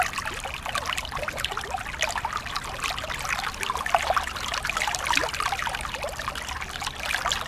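Aquarium water trickling and splashing steadily, with many small crackling pops from bubbles and falling water, cutting back in after a momentary gap at the very start.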